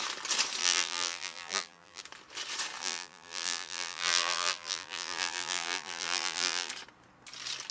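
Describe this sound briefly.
Clear plastic zip-lock bags of building bricks crinkling as they are picked up, squeezed and set down, with the bricks inside shifting.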